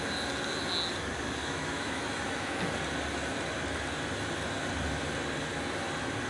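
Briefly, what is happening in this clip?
Steady mechanical hum with several steady tones from a powered-up Haas VF2 vertical machining center that is not cutting.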